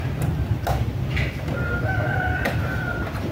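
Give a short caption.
A few sharp plastic clicks and taps as a laptop keyboard and its plastic case are handled, faint over a low hum.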